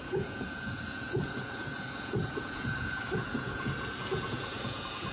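Antique belt-driven machinery running: a wooden barrel butter churn turning on its iron stand, driven by a flat belt from an old stationary engine. A regular knock comes about once a second, over a steady high whine.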